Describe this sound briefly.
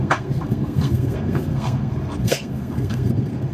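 Steady low machine hum, with a few sharp light clicks and taps spread through it as gloved hands handle mashed potato in a pot.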